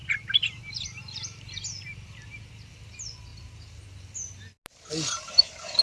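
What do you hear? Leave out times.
Birds chirping: a run of short, quick chirps over a low steady hum.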